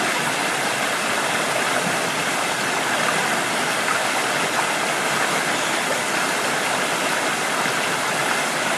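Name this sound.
stream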